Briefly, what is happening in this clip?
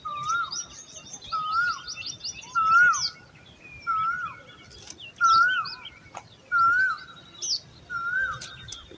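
Several birds chirping and calling: quick high trills and chirps with some longer whistled notes.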